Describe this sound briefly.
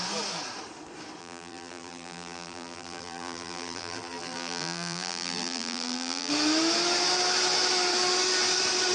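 High-powered countertop blender pureeing cooked cauliflower with cream and butter. After a short first burst.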